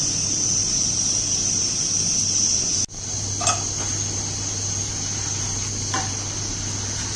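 Crickets chirping steadily with a high-pitched trill, and twice a light clink of a spoon against the cooking pot.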